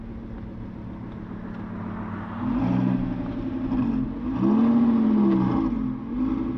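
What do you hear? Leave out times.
Audi R8's 5.2-litre V10 engine, first at low revs with its pitch rising and falling a few times.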